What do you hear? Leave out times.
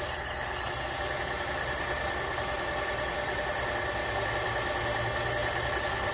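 Machine spindle running a core drill down into a cast-iron cylinder head's valve guide bore, giving a steady mechanical whine made of several held high tones over a low hum.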